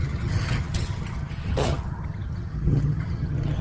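Footsteps on concrete pavement, a few soft steps over a steady low rumble.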